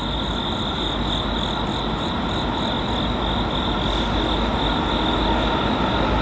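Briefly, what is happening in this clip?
Doublestack container freight train rolling past close by.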